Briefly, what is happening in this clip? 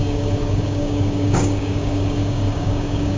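Steady mechanical hum of bakery machinery, likely the large bread oven's burner and conveyor, with a low drone and a steady mid-pitched tone.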